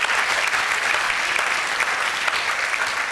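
Audience applauding: many people clapping at once, steady, then beginning to die down near the end.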